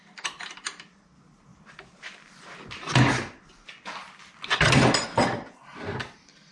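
Metal clunks and knocks from a truck transfer case being taken apart, as a shaft and gear assembly is worked out of the case. A few light clicks come first, then a loud knock about three seconds in and a louder run of clunks around five seconds.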